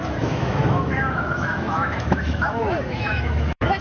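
People talking indistinctly over a steady low rumble in a ride's loading area. The sound drops out for an instant near the end.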